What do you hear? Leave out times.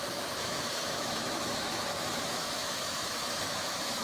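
Pressure washer running steadily, its high-pressure jet hissing against a car's bumper and stripping the paint off.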